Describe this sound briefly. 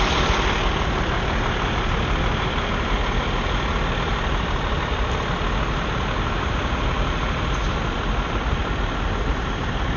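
Steady rumble of idling diesel semi trucks.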